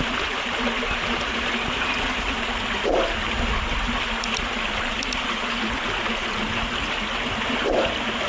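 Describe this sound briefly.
Creek water running over rocks in a steady rush.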